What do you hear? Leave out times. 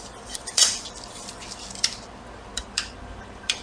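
Scattered small clicks, taps and scrapes of a screwdriver and gloved hands working at a laptop's copper heatsink-and-fan assembly.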